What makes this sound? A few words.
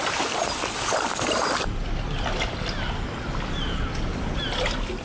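kayak paddling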